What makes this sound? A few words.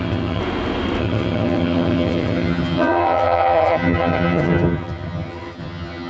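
train horn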